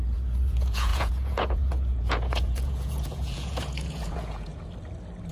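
Wind rumbling on the microphone, easing near the end, with short paper rustles and flicks as the pages and a fold-out flap of a picture book are handled.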